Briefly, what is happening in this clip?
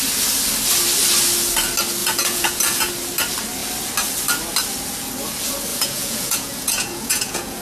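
Yakisoba noodles and cabbage sizzling on a teppanyaki iron griddle, stirred and tossed with two metal spatulas that clack and scrape on the plate.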